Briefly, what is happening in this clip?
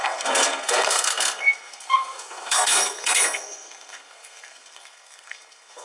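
Steel shipping container door hardware clanking as the locking-bar handles are worked and the door is opened: a run of sharp metal knocks with a brief ring.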